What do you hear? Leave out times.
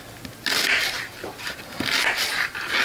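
Chef's knife slicing an onion on a plastic cutting board: separate, irregularly spaced cuts, each ending in a sharp knock of the blade on the board.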